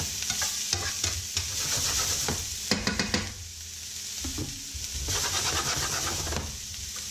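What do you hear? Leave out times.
Diced bell peppers and onions sizzling in olive oil in a frying pan.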